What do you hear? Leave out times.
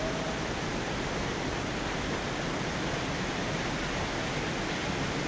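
Waterfall and mountain stream rushing close by: a steady, loud, even noise with no let-up.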